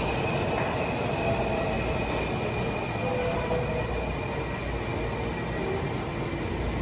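Washington Metro 3000-series subway train rolling into an underground station and slowing past the platform. The wheels and running gear make a steady rumble, and a high, steady whine sits over it.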